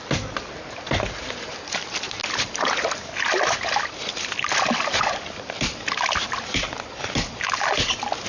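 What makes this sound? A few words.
hoe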